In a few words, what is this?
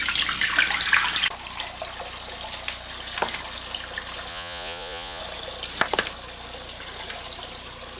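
running water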